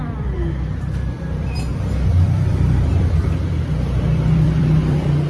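Low engine rumble of a motor vehicle running nearby, swelling a little in the second half.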